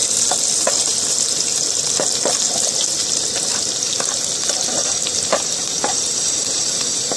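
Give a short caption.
Sliced onion, garlic, ginger and green chilli sizzling steadily in hot oil in a frying pan, with a spatula stirring and knocking against the pan in a few sharp clicks.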